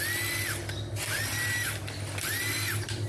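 Cordless Makita impact driver run with no load in a series of short trigger pulls, its motor whining up and winding down about once a second, each run lasting about half a second.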